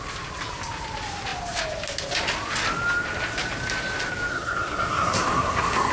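Emergency-vehicle siren wailing faintly: a single tone that falls over about two seconds, rises again, then falls slowly.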